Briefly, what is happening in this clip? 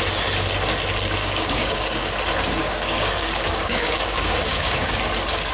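Pot of tomato and palm-oil stew simmering with a low sizzle as wet spinach is added and pressed in by hand, with a few light knocks.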